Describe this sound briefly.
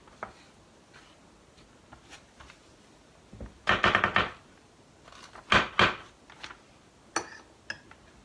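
Plastic vacuum-seal bag being handled, with scattered light clicks and crinkles and two louder bursts of rustling.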